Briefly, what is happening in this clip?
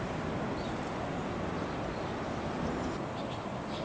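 Open-air town-square ambience: a steady low background hum.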